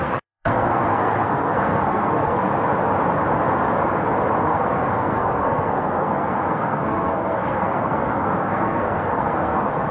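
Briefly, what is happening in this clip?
Steady distant vehicle noise, an even rumbling hiss with no clear bird calls in it.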